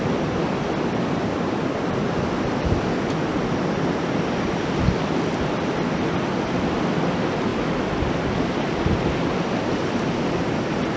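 Portable gas camping stove burners running with a steady hiss, mixed with wind rumbling on the microphone.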